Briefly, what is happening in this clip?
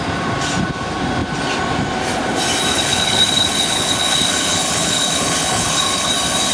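Freight train wagons rolling past, wheels clicking over the rail joints.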